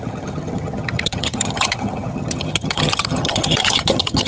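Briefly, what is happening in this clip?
Car tyre rolling slowly over small plastic toys on asphalt, crushing them with bursts of sharp cracking and crackling of breaking plastic over the car's low rumble. This happens several times, with short breaks between takes.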